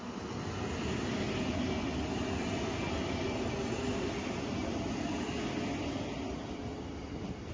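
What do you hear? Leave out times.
A Freightliner Class 90 electric locomotive passes hauling an intermodal container train.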